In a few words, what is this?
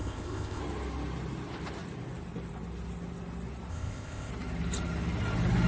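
motor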